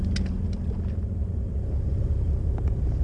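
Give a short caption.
Small fishing boat's engine running at idle: a low steady rumble.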